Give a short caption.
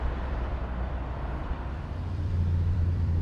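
Heavy diesel engines of Peterbilt Class 8 tractor-trailers running as the trucks pass along a highway, with tyre and traffic noise.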